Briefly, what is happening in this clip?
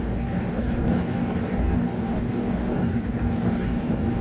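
Interior running sound of a Scania K280UB bus, with its 9.3-litre five-cylinder DC9 diesel and ZF Ecomat automatic gearbox: a steady rumble of engine, drivetrain and road noise.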